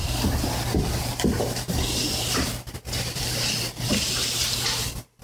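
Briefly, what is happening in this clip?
Rustling and handling noise over a steady low hum.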